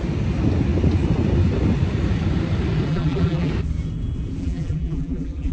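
Steady low rumble of an airport apron shuttle bus's engine, mixed with hissing apron noise. About three and a half seconds in, the hiss drops away abruptly and a more muffled engine rumble from inside the bus remains.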